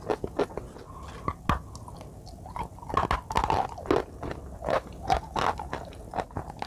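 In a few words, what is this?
chalk chewing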